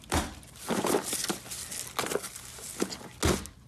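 A small cardboard-and-tissue-paper shark piñata being struck: a sharp thwack about a third of a second in, a few lighter knocks, then two quick hits close together near the end.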